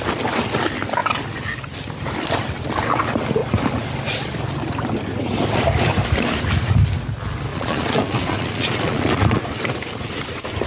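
Water sloshing and splashing in irregular bursts, mixed with the rustle of water hyacinth leaves, as someone moves through a dense mat of the plants.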